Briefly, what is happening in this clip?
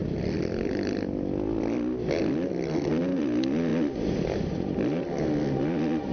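Motocross bike engine revving up and down over and over as the rider works the throttle on the track.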